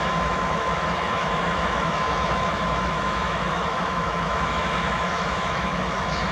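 PKP Cargo ET22 electric freight locomotive passing slowly: a steady mechanical hum and rumble with a constant whine held on one pitch.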